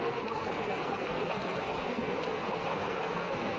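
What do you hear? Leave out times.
Shallow stream running over rocks, a steady, unbroken rush of water.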